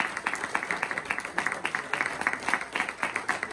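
Audience applauding, with one pair of hands clapping close by: a dense, steady run of sharp claps.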